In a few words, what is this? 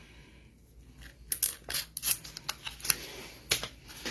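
plastic wrapping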